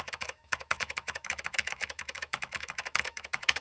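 Rapid typing on a computer keyboard: a dense run of key clicks with a brief pause about half a second in.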